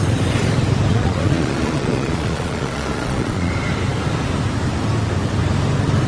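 Motor scooter engine running steadily under way, mixed with the steady road noise of surrounding city traffic (cars and other motorcycles).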